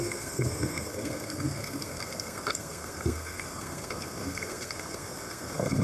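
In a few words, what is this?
scuba bubbles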